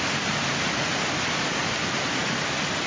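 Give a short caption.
Steady rushing of stream water over rocks.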